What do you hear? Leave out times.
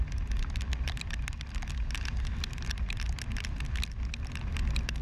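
Riding a motorcycle in the rain: a steady low wind rumble on the microphone, with a dense crackle of raindrops and spray striking it.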